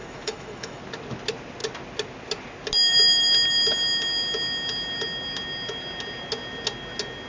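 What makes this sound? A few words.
mantel clock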